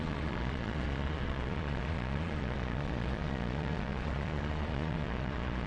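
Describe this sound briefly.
Yamaha FZ-10 inline-four motorcycle engine running under way amid heavy wind rush. Its pitch climbs slowly.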